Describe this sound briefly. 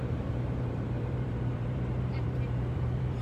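Car cabin noise while driving at highway speed: a steady drone of engine and tyres on the road, heard from inside the car.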